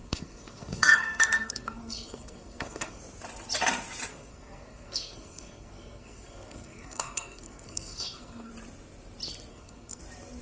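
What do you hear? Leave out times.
Stainless steel cups, tumblers and bowls clinking and knocking against each other as they are washed by hand.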